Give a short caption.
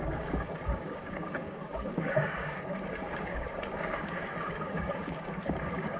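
Muffled underwater noise picked up on a scuba dive.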